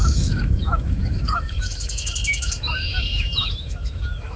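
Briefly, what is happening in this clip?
Dawn chorus of several marsh birds singing over one another.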